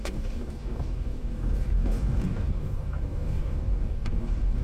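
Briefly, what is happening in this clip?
Inside a Toyota car on the move.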